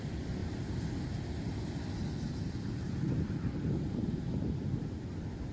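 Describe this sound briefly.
Storm surf breaking on a sandy beach: a steady low rumble of waves.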